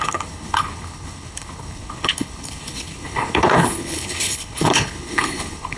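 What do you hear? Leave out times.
Scattered small clicks and taps of tools and a headphone circuit board being handled on a workbench.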